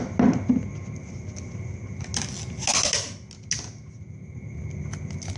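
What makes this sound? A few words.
plastic straws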